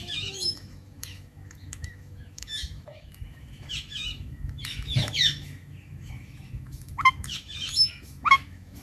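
Indian ringneck and Alexandrine parakeets chirping: a series of short, high chirps and squawks at irregular intervals, the loudest about 7 and 8 seconds in.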